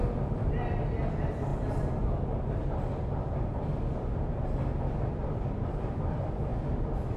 Praha, Mustek, subway
Mustek subway station, escalator ride from lowest to street level
21 June, 22:20